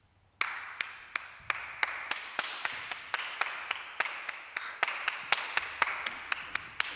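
A brief hush, then hand clapping from a few people starts about half a second in: distinct sharp claps about three a second over a softer patter of other hands.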